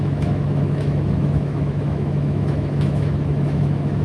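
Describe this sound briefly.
Indesit IDC8T3 8 kg condenser tumble dryer running: a steady low motor and fan hum over the drum's rumble, with faint scattered clicks.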